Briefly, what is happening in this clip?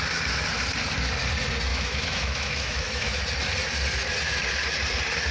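Battery-powered Plarail toy shinkansen trains, an E4 Max and an E7, running on plastic track.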